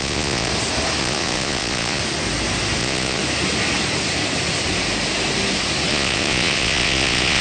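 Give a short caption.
Steady rush of falling water from a tall waterfall about 84 m high.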